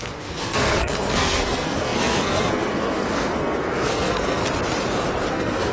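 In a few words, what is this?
river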